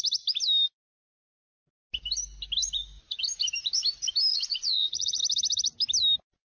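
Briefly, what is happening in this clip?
European goldfinch singing: bouts of rapid twittering chirps and fast trills, broken by short silent gaps.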